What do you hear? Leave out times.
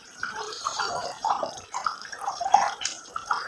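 Thick chicken curry simmering in a steel pot, its surface bubbling and popping in small, irregular blips.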